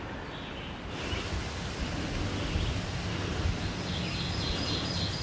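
Outdoor woodland ambience: a steady rustling hiss with faint birdsong, and a quick run of high chirps about three and a half seconds in.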